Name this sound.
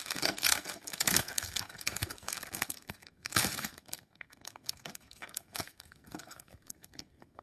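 plastic wrapper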